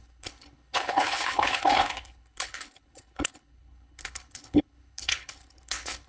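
M&M candies clicking and rattling as a hand picks them from a bowl and drops and presses them onto blondie batter in a baking pan. It comes as a string of short clicks, with a longer rattle of a handful between about one and two and a half seconds in.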